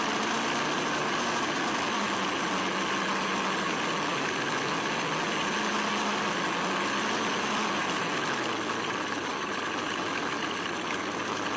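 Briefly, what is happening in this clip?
Sense Hobby ESS-One engine sound simulator playing a V8 engine note through the RC buggy's onboard speaker, its pitch rising and falling again and again with the throttle. A steady rushing noise runs underneath.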